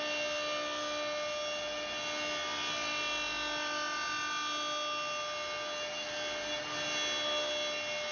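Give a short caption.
CNC router spindle carving a wooden door panel with a router bit: a steady whine over the continuous rasp of the bit cutting through the wood.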